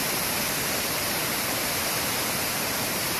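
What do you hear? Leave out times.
Barron River in full flood.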